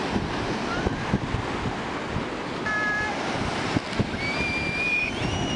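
Ocean surf breaking and washing through the shallows, with wind buffeting the microphone. A child's high-pitched squeal sounds briefly a little past halfway, and again for most of the last two seconds.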